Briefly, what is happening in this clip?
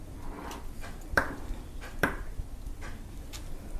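Spoon clinking and tapping against small ceramic chutney bowls and the ceramic serving plate while tamarind and mint chutneys are spooned over puffed rice: a string of light clinks and taps at irregular intervals, a few of them ringing briefly.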